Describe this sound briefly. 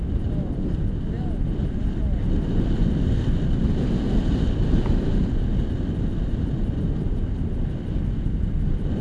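Wind rushing over an action camera's microphone in paraglider flight: a steady, deep rush of noise throughout.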